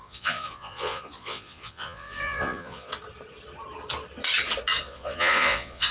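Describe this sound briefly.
Metal fork and spoon clinking and scraping on plates during a meal, in quick irregular clicks.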